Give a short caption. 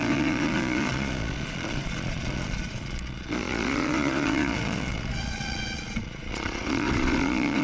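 Dirt bike engine under hard riding on a trail, revving up and easing off over and over as the rider works the throttle and gears.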